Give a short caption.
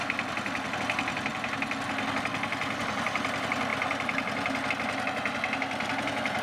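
Two-wheel power tiller's single-cylinder diesel engine running steadily while pulling a trailer loaded with paddy straw.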